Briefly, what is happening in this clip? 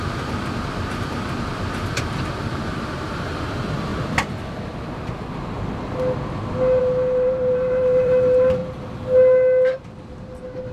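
Tatra T3 tram running: a steady rumble broken by a few sharp clicks.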